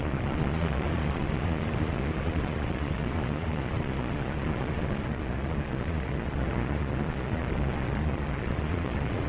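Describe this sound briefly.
Steady rushing noise of a car driving along a gravel road, from the tyres on gravel and from wind, with no clear engine note standing out.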